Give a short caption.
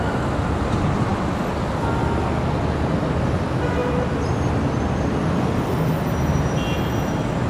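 Emergency vehicle siren in a slow wail.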